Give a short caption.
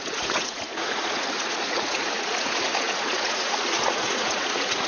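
Shallow, fast stream running over rocks close by, a steady rush of water.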